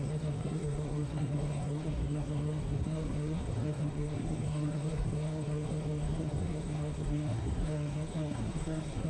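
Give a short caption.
DJI Phantom quadcopter's motors and propellers buzzing steadily in flight, picked up by the on-board GoPro Hero 4's microphone. The buzz's pitch wavers slightly, with a thin high whine above it.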